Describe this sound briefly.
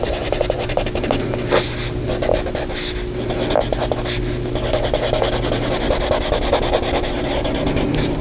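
Colored pencil scratching across paper in short repeated strokes as a brown pencil shades in an area, with a few light ticks of the pencil tip.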